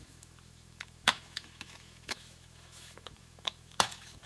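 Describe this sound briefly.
Clear plastic grow bag of mushroom substrate crinkling and crackling under the hands as a scalpel cuts slits in it around the primordia; scattered sharp crackles.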